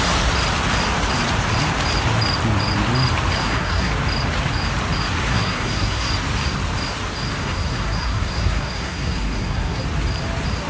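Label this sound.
fountain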